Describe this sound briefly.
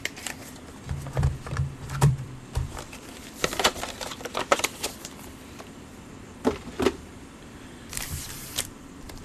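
Trading card packaging being torn open and cards handled: crinkling and tearing of wrappers, with scrapes and clicks of cards and low handling knocks on the table.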